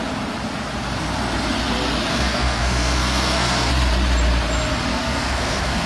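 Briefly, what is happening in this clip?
A line of cars and SUVs driving past one after another.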